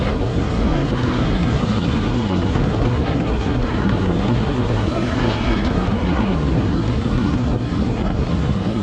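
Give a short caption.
Motorcycle engine running steadily at cruising speed, with heavy wind noise buffeting the microphone.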